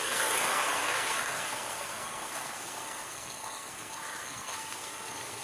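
Insects chirping steadily over the faint low hum of an approaching Sri Lanka Railways Class S12 diesel multiple unit.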